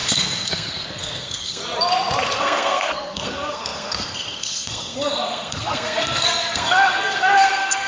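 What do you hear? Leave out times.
Basketball game sounds in an echoing gym: the ball bouncing on the hardwood floor with sharp knocks, sneakers squeaking in short squeals, and players calling out.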